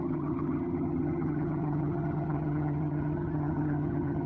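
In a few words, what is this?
car exhaust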